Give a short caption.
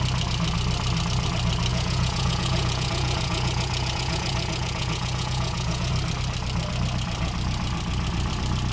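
VW 8-valve four-cylinder engine idling steadily, with the lifter tapping still there after a new oil pump. The tapping was blamed on oil not being pushed up to the hydraulic lifters.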